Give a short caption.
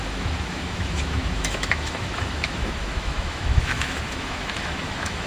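Wind buffeting the microphone, heard as a steady low rumble.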